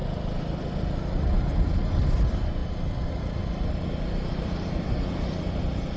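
Motorcycle engine running steadily as the bike is ridden along a road, heard from the rider's seat, with wind and road noise on the microphone.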